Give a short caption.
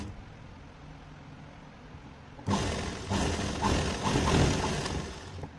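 Electric motor-driven sewing machine stitching in three runs.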